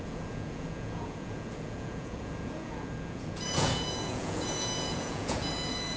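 Taipei Metro C381 train's passenger doors sliding open with a thud, while a door warning tone beeps three times, over the steady hum of the stopped train.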